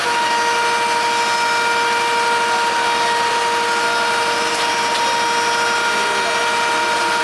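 A train horn sounds one long, steady chord of several tones, starting about half a second in and held right through, over the steady running noise of a passing train.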